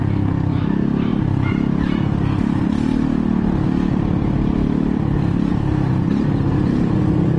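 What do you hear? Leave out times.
Motorcycle engine running while riding, its pitch rising and falling as the rider speeds up and eases off.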